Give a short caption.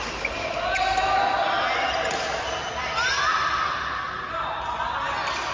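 Badminton rally: rackets hitting the shuttlecock in a series of sharp, irregular clicks, with people's voices in the hall behind.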